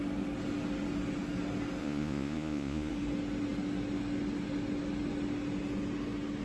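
Steady machine hum with a constant low tone over a hiss, starting suddenly just after the start and running evenly without change.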